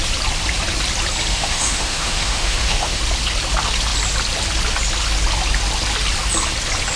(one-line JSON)
{"title": "Šmihel, Šempas, Slovenia - A tributary of a stream Lijak", "date": "2020-10-25 08:18:00", "description": "The Lijak stream comes to light as a karst spring from under a steep funnel wall at the foot of the Trnovski gozd.\nRecorded with Jecklin disk and Lom Uši Pro microphones with Sound Devices MixPre-3 II recorder. Best with headphones.", "latitude": "45.96", "longitude": "13.72", "altitude": "81", "timezone": "Europe/Ljubljana"}